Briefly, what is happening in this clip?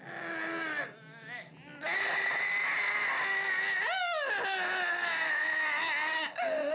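Werewolf howls: a voice wailing in long, bending glides, several howls overlapping.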